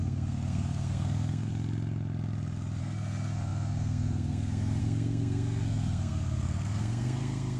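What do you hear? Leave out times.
Harley-Davidson touring motorcycle's V-twin engine at low speed.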